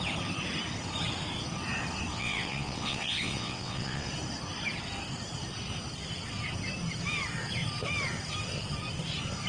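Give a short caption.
Outdoor morning ambience: many small birds chirping in quick, scattered calls over a steady chirring of insects.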